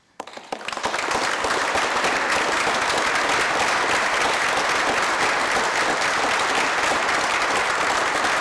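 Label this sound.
applause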